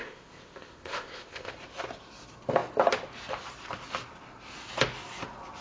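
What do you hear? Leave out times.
Unwrapping and handling a rolled Hagibis cork desk pad.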